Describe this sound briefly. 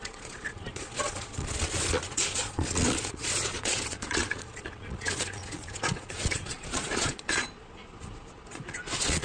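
Clear plastic packing wrap crinkling and rustling as pendant lamp shades are handled and lifted out of a cardboard box, with scattered light clicks and knocks.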